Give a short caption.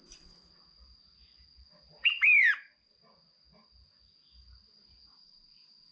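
Female red-whiskered bulbul calling.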